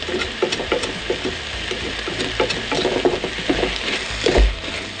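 A utensil stirring raw rice, seasoning and vegetables in a hot oiled pot, scraping and clicking against the pot in quick, irregular strokes.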